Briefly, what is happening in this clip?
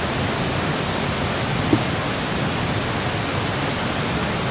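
A steady, even rushing noise, like running water, holds at one level throughout.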